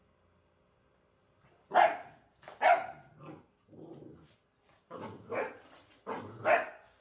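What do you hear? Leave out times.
A dog barking in short, sharp bursts.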